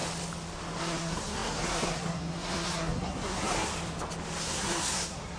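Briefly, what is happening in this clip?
Small motorboat running fast across choppy water.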